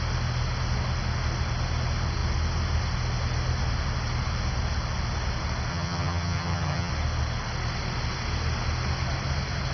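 Off-road 4x4's engine running steadily, a low drone, over the constant rush of water from a small waterfall.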